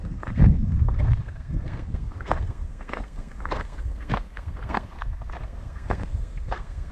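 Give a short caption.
Footsteps crunching on a gravel track at a steady walking pace.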